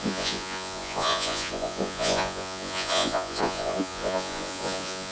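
Light kitchen clatter: scattered clicks and knocks of a utensil against pots and pans on a stove, the loudest a little over three seconds in.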